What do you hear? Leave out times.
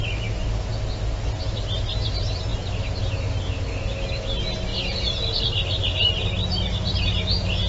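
Songbirds twittering and chirping in a busy, near-continuous chorus, with a few short lulls, over a low steady rumble.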